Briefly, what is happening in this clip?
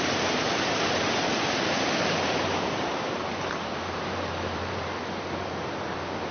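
Whitewater of a rocky mountain creek rushing over boulders.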